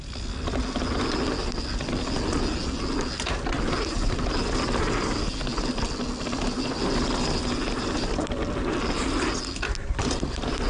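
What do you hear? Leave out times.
Mountain bike riding down a dirt forest trail: tyres rolling over the dirt with bike rattle and wind rushing on the camera microphone, plus a faint steady whine that drops out briefly a few times.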